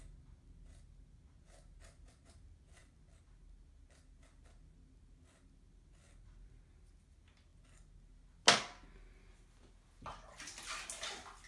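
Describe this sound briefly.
Light, irregular scraping strokes of a hand tool on the cut rim of a leather-hard clay bowl, softening a sharp edge.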